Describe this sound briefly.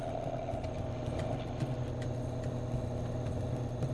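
1980 Powermatic Model 95 scroll saw running steadily, its blade cutting a small piece of wood.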